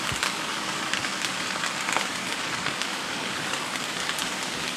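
Fried rice sizzling steadily in a hot pan: a constant frying hiss with small scattered crackles.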